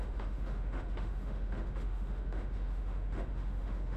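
Diesel engine idling with a steady low rumble, with a run of short, irregular ticks and clacks over it.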